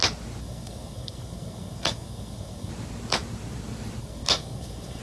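Silicone snapper fidget toy popping four times: sharp single snaps about one to two seconds apart.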